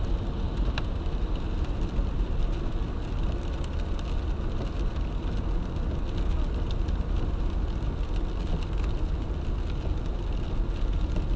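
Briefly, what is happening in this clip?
Steady car road noise heard from inside the cabin: engine and tyres running on a wet road.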